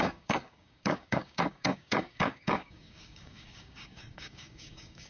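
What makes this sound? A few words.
knife scraping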